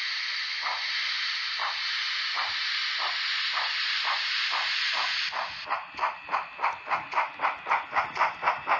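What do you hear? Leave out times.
Sound module of a Märklin H0 model steam locomotive pulling away: a steady steam hiss.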